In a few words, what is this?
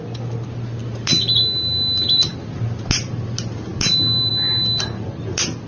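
buzzer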